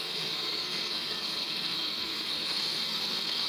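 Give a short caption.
JETPOL GTM100 micro jet engine running: a steady turbine whine over a jet roar at low power.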